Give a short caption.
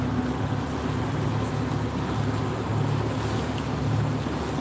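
River tour boat's engine running steadily, a low, even drone.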